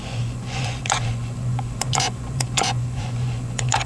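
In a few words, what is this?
computer mouse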